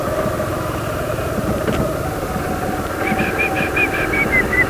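Yamaha motorcycle running at low speed over cobblestones, faint and muffled. From about two-thirds of the way in comes a rapid run of short high chirps, about six a second, that drop slightly in pitch near the end.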